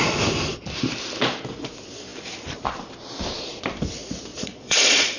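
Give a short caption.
Scattered thunks and knocks of hardwood flooring boards and pneumatic nailers being handled on a plywood subfloor, mixed with stretches of rustling.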